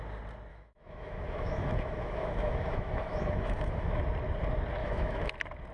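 Wind rush and rolling road noise on a bicycle-mounted camera riding along a paved road, with a steady hum through it. The sound dips almost to nothing about a second in, then picks up again, and a couple of sharp clicks come a little past halfway.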